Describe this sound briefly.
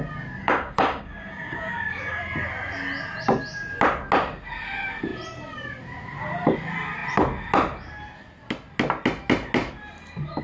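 Wooden mallet striking a steel wood chisel to cut a mortise hole in a thick hardwood bench seat.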